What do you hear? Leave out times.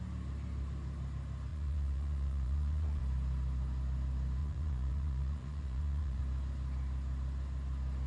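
Audi R8's 5.2-litre V10 engine running: the revs briefly rise and fall.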